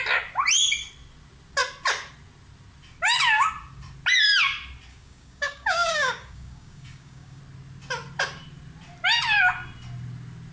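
Pet rose-ringed parakeet vocalizing in short, separate calls, about eight of them with pauses between, each bending up and down in pitch.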